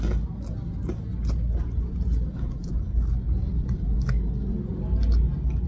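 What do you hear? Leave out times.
A person biting into and chewing a crusty Vietnamese bánh mì roll: the crisp crust crackles between chews.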